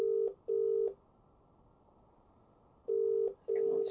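UK-style telephone ringing tone, the double 'brr-brr' a caller hears while the line rings: two short burrs at the start and two more about three seconds in.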